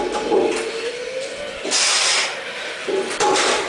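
A loaded 150 kg barbell, rigged with resistance bands, knocks down onto the floor between deadlift reps, twice, about three and a half seconds apart, each with a brief metallic ring. Between the two there is a sharp, hissing exhale lasting about half a second.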